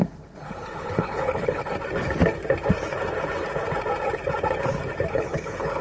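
Clear plastic pet exercise wheel spinning with a steady rattling whir as a small pet runs in it, starting about half a second in.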